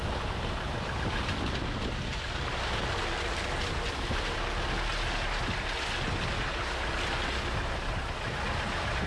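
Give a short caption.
Steady wind rumble on a camera mounted outside a Land Rover, mixed with the vehicle's engine and tyres as it drives slowly up a rough dirt trail. The rumble is deepest at the bottom end and runs without a break.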